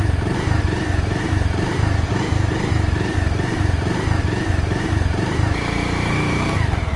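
Motorcycle engine running with a regular pulsing about twice a second, then winding down and dying away near the end as the bike stalls.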